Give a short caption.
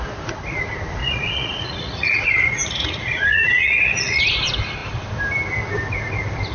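Songbirds singing.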